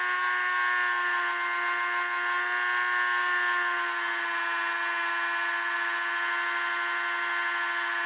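Dremel rotary tool spinning a wire brush at high speed with a steady high whine, the brush scrubbing a clock escapement wheel held against it in the fingers.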